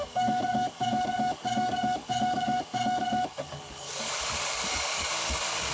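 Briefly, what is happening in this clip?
Creality K1C 3D printer running its self-calibration.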